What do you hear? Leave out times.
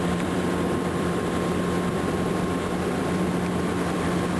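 Motorboat engine running under load while towing.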